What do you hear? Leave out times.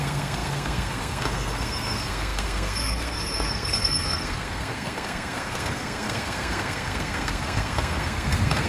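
Road traffic on a wet street in the rain: tyres hissing on the wet pavement and engines rumbling past.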